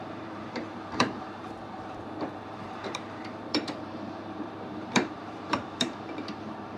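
About half a dozen sharp metal clicks and clinks as a hex nut is worked by hand on the freshly cut thread of a stainless fitting held in a lathe chuck, over a steady hum.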